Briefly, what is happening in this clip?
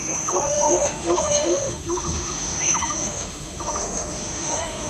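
Wetland nature ambience: several birds calling over and over in short hooked chirps.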